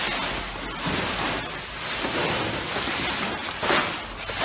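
A large fabric sheet being dragged across greenhouse beds: a steady rushing hiss with a few louder swishes, the strongest about four seconds in.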